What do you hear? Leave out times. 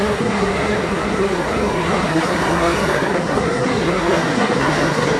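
R32 subway train pulling out of the station, its wheels and motors on the rails making a steady, heavy rumble.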